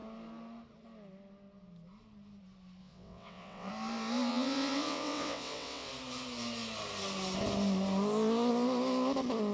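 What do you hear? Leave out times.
Rally car engines on a tarmac special stage, revving up and dropping back again and again through gear changes.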